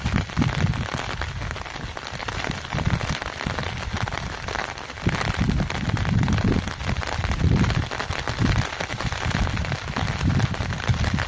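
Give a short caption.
Rain falling steadily, a constant hiss, with irregular low rumbles coming and going underneath.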